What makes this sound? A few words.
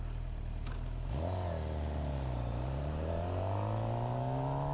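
motorcycle engine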